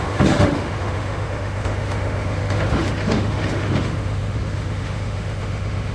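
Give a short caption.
Eicher 368 tractor's diesel engine running steadily while it pulls a trolley.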